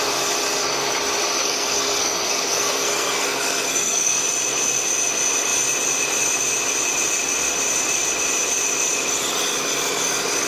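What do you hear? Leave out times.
Brake drum turning on a brake lathe while a cutting bit skims its inner braking surface: a steady cutting noise with a high, even whine.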